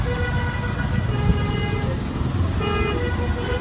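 Busy street traffic: a steady low rumble of engines, with vehicle horns honking at intervals, about half a second in and again near three seconds in.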